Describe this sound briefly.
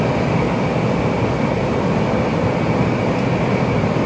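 Steady running noise of a Tokaido Shinkansen train at speed, an even rumble and hiss heard from inside the passenger cabin.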